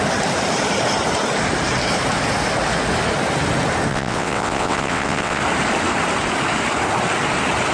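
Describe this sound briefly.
Muddy flash-flood water rushing over sand and rocks in a streambed, a steady rushing noise.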